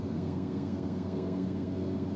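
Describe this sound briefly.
Steady drone of a light propeller aircraft's engine and propeller, heard from inside the cabin in flight. The pitch holds even throughout.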